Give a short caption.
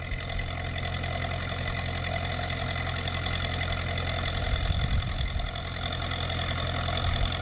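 Rebuilt International 276 tractor engine running steadily under load while pulling a 4-ton flat roller across grass, gradually getting louder as it comes closer.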